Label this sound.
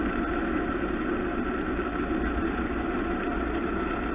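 lathe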